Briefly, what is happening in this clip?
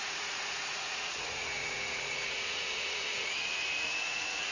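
Electric drill boring down into a load-bearing wall's footing. It starts up at once and runs without a break, its motor whine sagging and recovering again and again as the bit bites under load.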